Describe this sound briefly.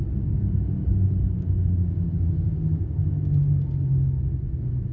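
Boeing 737-800 heard from the cabin during the landing rollout: a loud, steady low rumble from the runway, with the CFM56 engines winding down out of reverse thrust, their hum falling slowly in pitch over a quarter of a minute as the jet slows.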